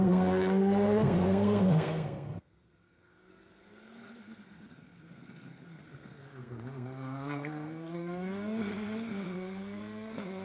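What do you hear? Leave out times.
Skoda Fabia WRC rally car's turbocharged four-cylinder engine at full throttle close by, its pitch swinging up and down with gear changes.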